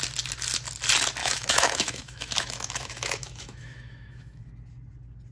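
Wrapper of a trading card pack being torn open and crinkled by hand, a dense crackling for about four seconds that then drops away as the cards are slid out.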